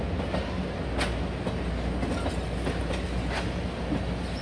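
Potomac Eagle passenger coaches rolling across a steel trestle bridge: a steady low rumble with a few sharp clicks of wheels passing over rail joints, about two seconds apart.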